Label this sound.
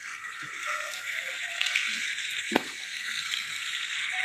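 water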